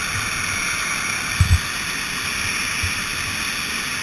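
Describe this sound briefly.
Steady rush of white water pouring over the Low Force falls.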